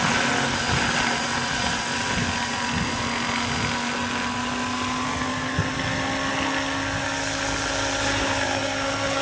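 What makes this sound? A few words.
RC helicopter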